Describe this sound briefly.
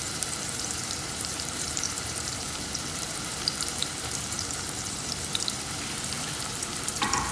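Sliced shallots, garlic and green chili sizzling in hot oil in a saucepan, being sautéed until fragrant, while a metal spoon stirs them with light scrapes and taps against the pan.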